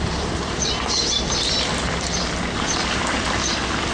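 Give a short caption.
Red-rumped swallow calling: a rapid run of short, high chirps.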